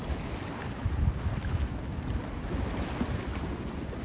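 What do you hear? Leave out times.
Small waves washing onto a sandy beach.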